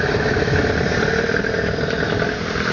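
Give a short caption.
Small Yamaha tiller outboard motor running, its pitch changing abruptly several times as it goes through different engine speeds.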